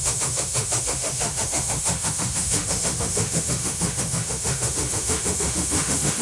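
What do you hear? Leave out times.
A train running at speed, with a fast, even beat and a hiss on top.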